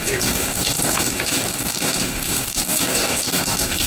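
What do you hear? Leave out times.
Wet clay squelching and crackling as a potter kneads and presses it by hand.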